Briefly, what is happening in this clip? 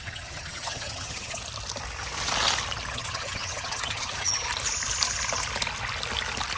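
Shallow forest stream trickling over a small log and stones.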